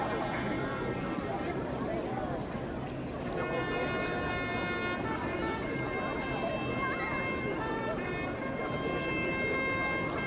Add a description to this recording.
Crowdy holliday afternoon on the historical square of Krakov. At six p.m, everyday, a trompet player blows 4 times (once towards each cardinal direction) from the top of the cathedral’s tower. If the one toward the square can be clearly heard, the three others get more or less lost in the crowd’s rumor, but yet not completely.